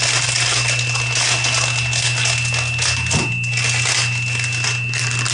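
Clear plastic bag crinkling and rustling in irregular bursts as a bagged plastic model-kit part is handled and pulled out of its box.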